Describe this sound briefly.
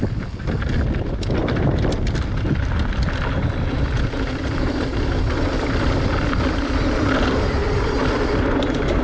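Wind buffeting the microphone of a mountain bike rider's camera as the bike rolls down a trail.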